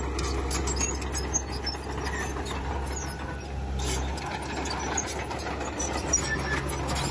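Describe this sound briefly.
Heavy diesel earthmoving machinery working: a steady low engine hum with many small metallic clanks.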